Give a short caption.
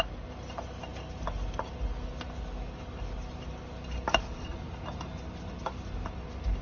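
A new oil filter being spun by hand onto the engine's threaded filter mount.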